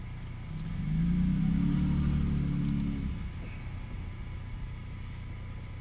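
A low rumble that swells about a second in and fades away a couple of seconds later, over a steady background hum, with a couple of faint clicks near its end.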